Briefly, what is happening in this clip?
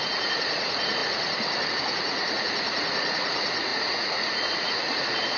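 Crickets chirring steadily: a high, unbroken trill with a fast, even pulse.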